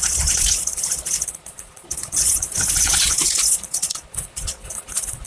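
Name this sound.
truck cab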